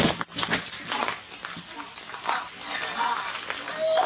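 Young macaques squealing and screeching in a scuffle, loudest in the first half-second, then fainter squeaks and short calls.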